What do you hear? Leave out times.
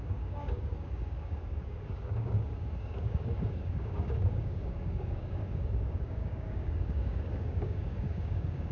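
Komatsu D61EX crawler bulldozer's diesel engine running steadily under load, with its steel tracks clattering and rock grinding.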